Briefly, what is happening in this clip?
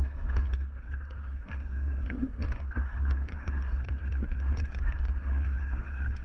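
Mountain bike rolling fast down a dirt forest singletrack, heard from a handlebar-mounted camera: heavy wind and trail rumble with scattered knocks and rattles as the bike rides over bumps.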